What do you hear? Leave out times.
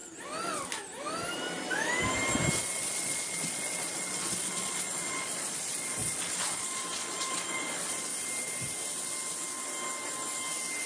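Tineco A10 Hero cordless stick vacuum running on max power while vacuuming sawdust off a rug.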